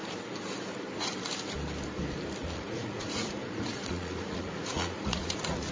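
Hand squishing and tossing sliced onions with green chillies and spice in a plastic bowl, a run of wet, crackling rustles.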